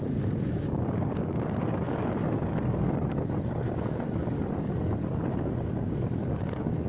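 Motorcycle engine running steadily at road speed, with wind rushing over the microphone; the high wind hiss eases about half a second in.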